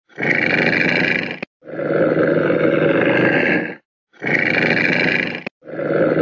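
Giant panda calls played on a loop: a long, deep call about two seconds long alternates with a shorter, higher-pitched one, each cutting off sharply into a brief silence, the pair repeating about every four seconds.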